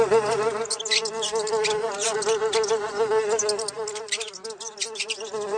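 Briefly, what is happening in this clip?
Buzzing of a housefly.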